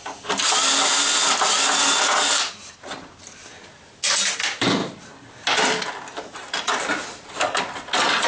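Cordless drill running for about two seconds to back out a screw from a boombox's plastic housing. A few seconds later come a series of clicks and knocks as the plastic case and circuit board are handled and pulled apart.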